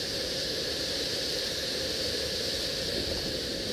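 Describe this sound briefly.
Steady, even hum and hiss of running machinery, unchanging throughout.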